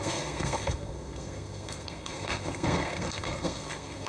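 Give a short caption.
Cardboard burger box being opened and handled on a wooden table: a few sharp clicks and taps among soft cardboard rustling.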